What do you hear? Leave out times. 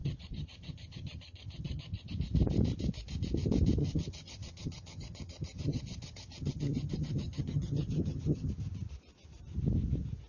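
Spirit box sweeping through radio stations: a fast, even chopping of static, with irregular louder bursts of low noise over it.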